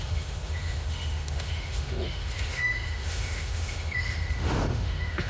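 Outdoor ambience: a steady low rumble with faint, thin, repeated bird chirps, and one short sharp sound just before the end.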